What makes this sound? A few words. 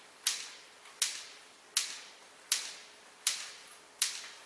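click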